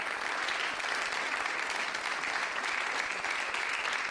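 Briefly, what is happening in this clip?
Theatre audience applauding, steady and sustained dense clapping.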